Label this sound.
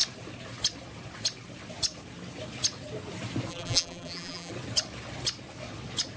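grassbird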